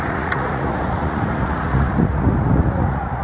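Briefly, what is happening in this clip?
Outdoor background noise, mostly distant road traffic.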